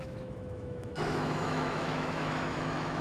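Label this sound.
fire engine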